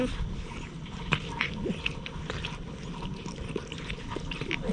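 A hand stroking a cat's fur close to the microphone, heard as soft scattered clicks and rustling, with a short wavering vocal sound at the very start and another just before the end.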